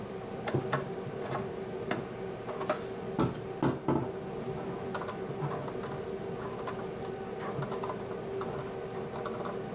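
Scattered clicks and knocks of a Henry U.S. Survival Rifle (AR-7) being taken apart by hand: its metal barrel and receiver parts handled against the ABS plastic stock. The loudest knocks come about three and a half to four seconds in.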